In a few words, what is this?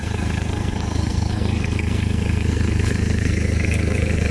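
car engine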